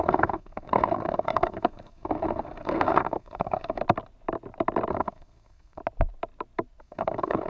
Vyžuonos, Lithuania, lonely reed
Vtzuonos botanical reserve. Lonely dried reed recorded with a pair of contact mics
Utenos apskritis, Lietuva, 10 April